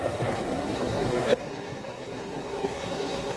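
Sea surf washing foamy water up a sandy beach, with wind noise on the microphone. The level drops abruptly a little under one and a half seconds in, and the surf continues quieter.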